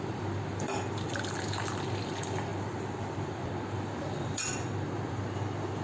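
Milky tea poured from a glass bowl into a ceramic teacup on its saucer, beginning with a sharp clink about half a second in. A louder sharp clink of crockery comes about four seconds in.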